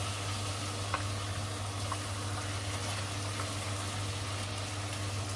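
Pork cutlets and sliced onions sizzling steadily in a frying pan while a wooden spatula stirs them, with a couple of light knocks of the spatula against the pan. A steady low hum runs underneath.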